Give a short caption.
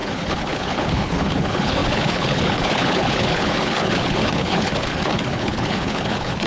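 Thunderstorm: steady heavy rain pattering on surfaces, with a low rumble of thunder beneath.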